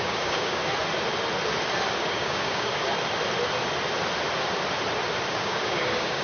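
Rushing water flowing over rocks, a steady, even rush.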